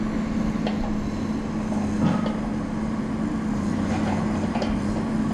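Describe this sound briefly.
Diesel engine of a Tigercat 234 knuckleboom log loader running steadily under load while it swings pine logs onto a log truck, with scattered knocks and clatter of logs against one another and the trailer.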